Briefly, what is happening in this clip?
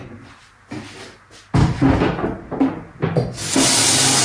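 A few knocks and clatters of things being handled.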